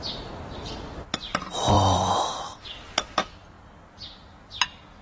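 A man sighs once, breathily, about two seconds in, over faint repeated bird chirps and a few soft clicks.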